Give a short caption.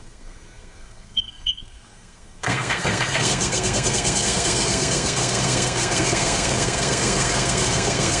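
Two short beeps.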